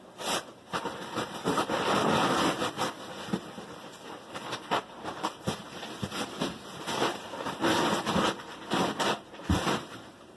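Small kitchen handling noises: scattered clicks, taps and rustles, with a heavier knock about nine and a half seconds in.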